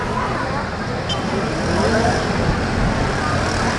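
Steady street traffic noise with the chatter of a large crowd mixed in.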